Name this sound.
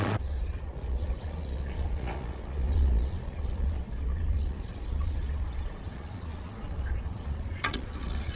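water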